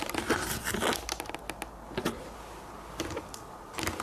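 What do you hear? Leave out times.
Close handling noise.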